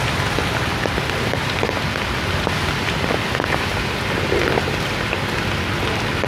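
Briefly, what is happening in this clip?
Irregular drips and ticks of rainwater falling from the wet forest canopy onto leaves after rain, over a soft steady hiss.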